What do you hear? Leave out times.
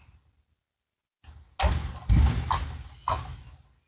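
Several short, sudden knocks and thuds, about seven of them, scattered with silence between.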